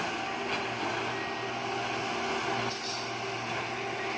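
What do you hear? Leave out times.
Diesel engine of a rail-bound maintenance-of-way tie machine running steadily, with brief hisses now and then.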